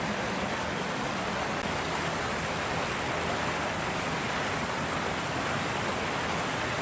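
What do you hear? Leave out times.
Steady, even rushing noise at a constant level with no distinct events, with a faint low hum under it.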